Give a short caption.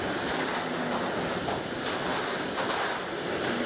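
Freight train of bogie hopper wagons passing close by: a steady rolling rumble of wheels on rail, with irregular clacks as the wheels run over the track.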